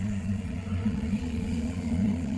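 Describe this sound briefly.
Distant forage harvester and tractor working a maize field for silage.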